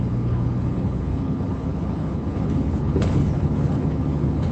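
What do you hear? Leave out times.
Ford shuttle bus driving along at road speed, heard from inside the passenger cabin: steady engine and road noise with a thin constant whine.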